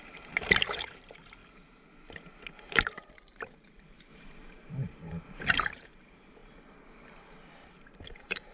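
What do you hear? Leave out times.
Choppy sea water sloshing and splashing.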